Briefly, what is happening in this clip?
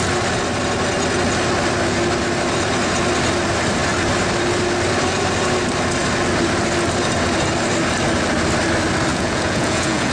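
Engine of an Attex amphibious ATV running steadily under way, heard from on board.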